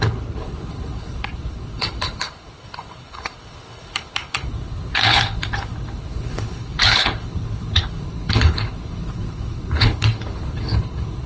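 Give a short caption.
Wooden toy play-food pieces being handled: halves of a toy tomato clicking together and apart, a wooden toy knife tapping through a toy strawberry on a wooden cutting board, and pieces knocking as they are set down. Irregular light clicks and taps throughout, with a few sharper knocks.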